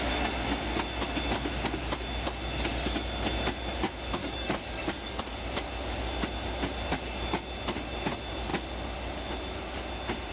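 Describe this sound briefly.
Class 57 diesel locomotive hauling passenger coaches passes close by.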